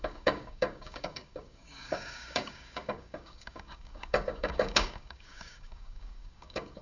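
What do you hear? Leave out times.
Irregular clicks, taps and knocks of a hand wrench being worked on a bolt on the car.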